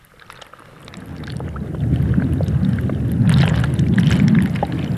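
Hot tub jets churning the water, heard with the microphone at and then under the surface. A low, muffled rumble builds over the first two seconds, with many small bubbly crackles over it.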